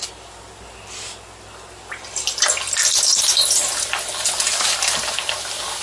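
A pastry hand pie going into hot oil in a cast-iron skillet: the oil starts sizzling and bubbling about two and a half seconds in, loudest at first, then settles into a steady crackling fry.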